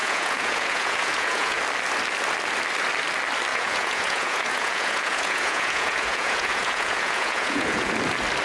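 Concert-hall audience applauding steadily at the close of a performance.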